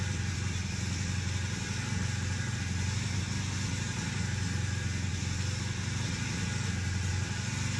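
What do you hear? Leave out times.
Small 60cc four-stroke 144F outboard engine (4 HP) running steadily at idle.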